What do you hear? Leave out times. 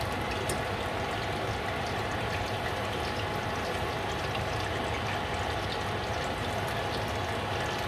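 Battered shrimp tempura frying in shallow hot oil in a small saucepan.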